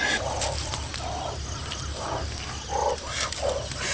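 Short animal calls, repeated irregularly about every half second, over a steady low rumble.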